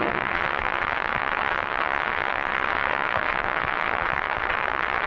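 Studio audience applauding steadily, the even clatter of many hands clapping at once.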